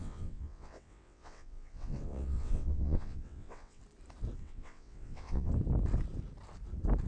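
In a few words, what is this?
footsteps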